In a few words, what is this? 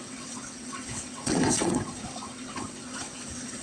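eating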